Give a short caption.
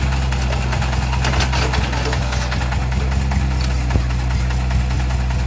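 Diesel engines running steadily at one even, low pitch: the single-cylinder diesel of a three-wheeled tractor idling close by, with a Komatsu MR30 mini excavator working beside it.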